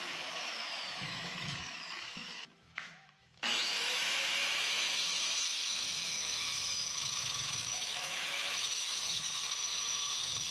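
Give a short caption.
Angle grinder cutting into steel clamped in a vise: the steady, high-pitched scream of the disc biting the metal.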